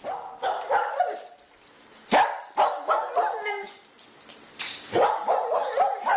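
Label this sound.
dog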